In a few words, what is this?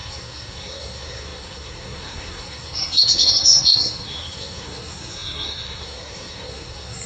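robin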